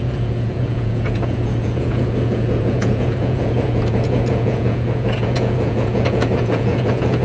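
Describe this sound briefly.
Light metallic clicks and taps of a steel combination wrench on the nuts as the headlight bracket is tightened onto the locomotive's smokebox front. They come in scattered clusters over a steady low hum.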